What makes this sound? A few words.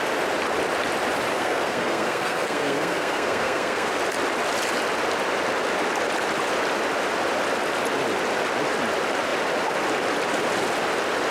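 river water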